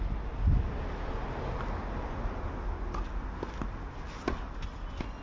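A dull thump about half a second in, then a few sharp knocks of a tennis ball off racket strings or the court, each about two-thirds of a second apart, over a steady outdoor noise.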